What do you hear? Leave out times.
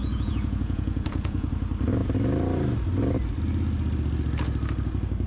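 Can-Am Outlander 850 XT ATV's V-twin engine running under way.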